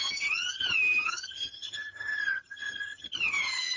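Electric router running at high speed while cutting a groove in a laminate-faced plate; its high whine dips and recovers in pitch several times as the bit bites into the work.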